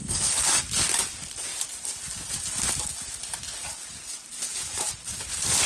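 Bubble wrap rustling and crinkling as it is handled and pulled off a stove panel, with louder crackly bursts about a second in, around three seconds in and again near the end.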